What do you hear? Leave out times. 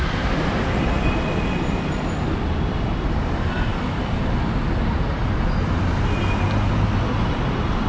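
Steady road-traffic noise.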